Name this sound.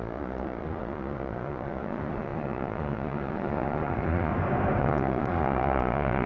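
jet airliner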